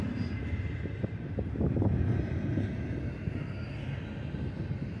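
Double-stack intermodal well cars rolling past on the mainline: a steady low rumble of steel wheels on rail, with a few knocks about two seconds in.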